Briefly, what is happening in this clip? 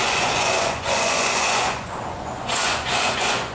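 A small remote-controlled robot car's electric drive motors whirring in stop-start spurts as it drives across a hardwood floor. The whir rises and falls as its speed is changed from a gamepad joystick.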